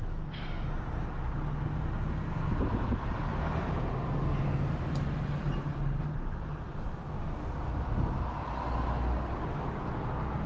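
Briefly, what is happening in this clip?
Diesel engine and road noise of a DAF heavy recovery truck driving slowly while towing a loaded 26-tonne lorry suspended on its boom, a steady low drone that rises and falls a little in pitch. A few sharp clicks come through now and then.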